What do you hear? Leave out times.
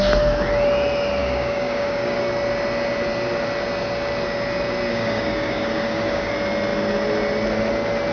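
Zero G F3D canister vacuum with its powerhead, switching on and spinning up to a steady high whine.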